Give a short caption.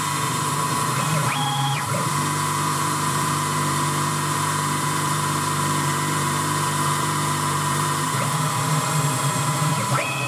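Boxford 190VMCi CNC milling machine running a drilling cycle.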